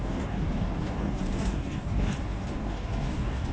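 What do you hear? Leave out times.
Steady drone of a semi truck's engine and road noise heard inside the cab while cruising on the highway.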